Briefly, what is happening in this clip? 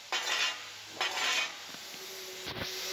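Two short scraping strokes of a hand tool along a fresh steel weld bead, clearing slag off it.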